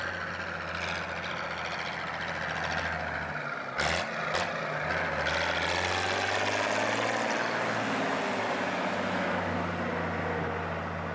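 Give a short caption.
Fiat 1300 DT tractor's six-cylinder diesel engine running under load.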